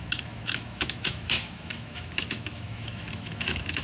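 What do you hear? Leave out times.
Irregular small clicks and taps of a screwdriver and fingers on a laptop's plastic chassis and battery while the battery is unscrewed and worked loose.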